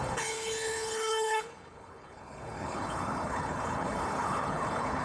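A truck's horn sounds one blast of a little over a second, a single steady tone, over continuous motorway traffic noise from passing trucks and cars.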